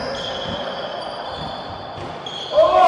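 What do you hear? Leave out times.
Basketball dribbling on a gym floor, with the hall's echo.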